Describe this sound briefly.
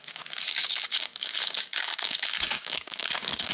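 Foil wrapper of a Panini Prestige football card pack crinkling as it is torn open and the cards are pulled out.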